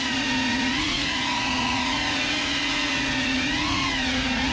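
GEPRC CineLog35 ducted cinewhoop drone's brushless motors and propellers whining steadily in flight, with a few brief rises in pitch as the throttle is pushed.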